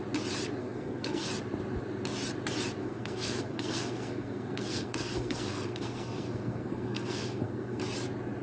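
A kitten's paw rubbing and swiping against a computer monitor's screen: many short, irregular scuffs, over a steady low hum.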